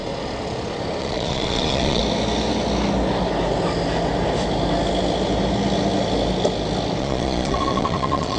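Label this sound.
engine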